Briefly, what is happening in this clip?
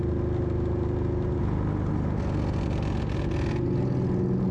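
Motorcycle engine running under way at road speed, heard from on board the bike; its note holds steady and shifts in steps a few times as the speed changes.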